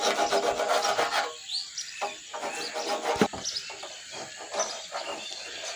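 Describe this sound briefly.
Rural outdoor ambience of birds chirping.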